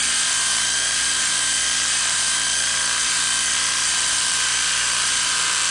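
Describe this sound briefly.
DeWalt DCF890 cordless impact wrench with a 1/4-inch hex anvil driving an 8-inch lag screw into a log under heavy load.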